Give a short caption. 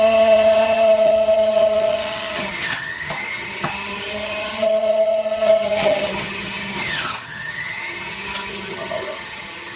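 Centrifugal juicer motor spinning at high speed and grinding produce as it is pushed down the feed chute. Its whine dips in pitch and recovers again and again, with five louder grinding spells.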